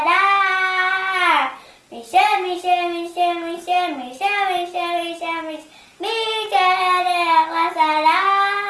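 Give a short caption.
A young boy singing, a string of sung phrases of held notes with short breaks for breath between them.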